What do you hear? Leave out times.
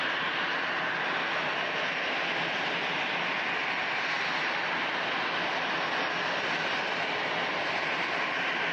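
Jet aircraft engines running, a steady rush of noise that holds level throughout with no build-up or fade.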